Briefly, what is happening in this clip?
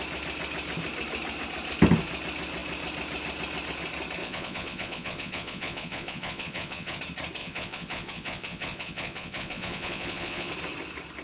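Stuart Twin Victoria twin-cylinder model mill engine running on compressed air.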